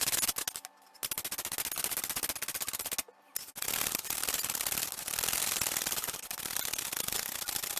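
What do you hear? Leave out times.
Wire balloon whisk beating thick whipping cream in a stainless steel bowl.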